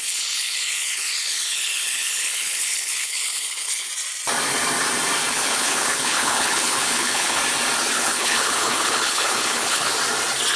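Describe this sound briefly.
A CNC plasma cutter torch cutting 12-gauge steel sheet over a water table: the arc and air make a loud, steady hiss.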